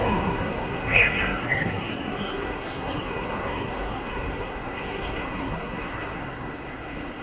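A few short bird chirps between about one and two seconds in, with a few fainter ones after, over a steady outdoor background hiss.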